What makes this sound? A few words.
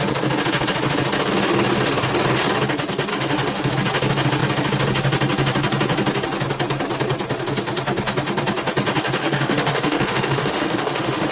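embroidery machine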